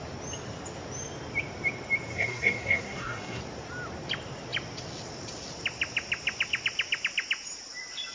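Birds calling over a steady high drone of insects: a run of about six short repeated notes, a few single chirps, then a fast trill of about a dozen notes, with low background noise that fades near the end.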